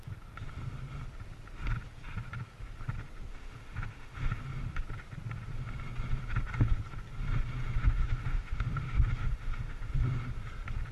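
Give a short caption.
Mountain bike riding over a dirt trail: a steady low rumble with frequent knocks and rattles as the bike goes over bumps.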